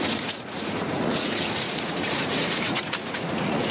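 Dry leaves crackling and a cord rustling as hands tie a guyline to a tarp corner, a few short crackles over a steady outdoor hiss.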